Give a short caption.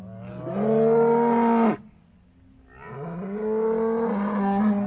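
Brown Swiss cows mooing.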